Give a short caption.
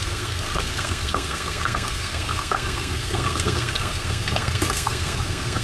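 Pot of young burdock stems boiling in water on the stove: faint, irregular bubbling with small scattered pops over a steady low hum.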